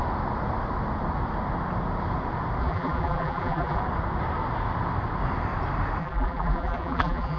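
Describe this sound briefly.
City street ambience: a steady hum of road traffic.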